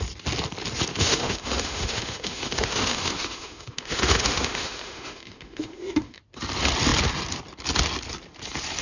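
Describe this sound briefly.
Paper wrapping crinkling and rustling as it is pulled off a potted orchid by hand. It comes in irregular bursts with a few short pauses.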